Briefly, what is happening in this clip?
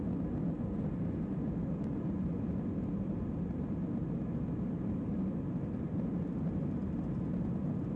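Steady jet airliner cabin noise while the plane rolls along the ground: a loud, even low rumble of the engines and wheels with a faint hum above it.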